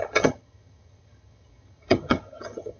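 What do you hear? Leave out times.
Bolt body of a Danish Krag-Jørgensen rifle being worked in its receiver, steel on steel.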